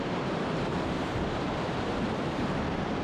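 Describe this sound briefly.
Whitewater of a river rapid rushing steadily and loudly.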